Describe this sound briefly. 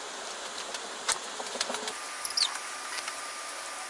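Light clicks and rubbing from handling a plastic model kit and pressing decals onto its hull with a cotton swab, faint over a steady hiss.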